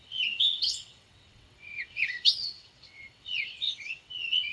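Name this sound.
bird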